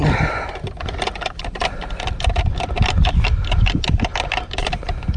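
Rapid, irregular clicking and rattling of fishing gear being rummaged through and handled on a boat deck.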